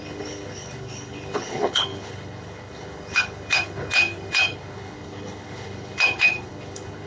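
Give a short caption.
Cast aluminium machine parts and small bolts handled on a workbench: scattered metal clinks and knocks, some ringing briefly.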